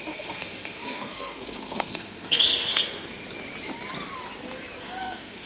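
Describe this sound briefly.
Outdoor natural ambience with birds calling.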